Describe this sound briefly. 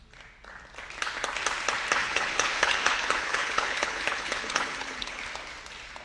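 Audience applauding.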